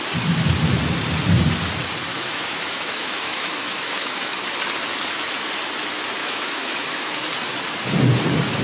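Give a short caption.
Steady rain, an even hiss.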